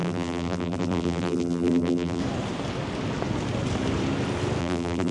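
Steady hiss of falling rain over a low rumble, with faint pitched sounds drifting in about one and a half seconds in and again near the end.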